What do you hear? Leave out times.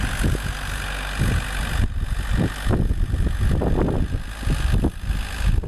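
Ford 7610 tractor's diesel engine running steadily under load as it pulls a three-furrow plough through the soil, with gusts of wind buffeting the microphone.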